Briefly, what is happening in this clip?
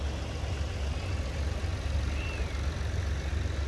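Antique tractor engines running steadily.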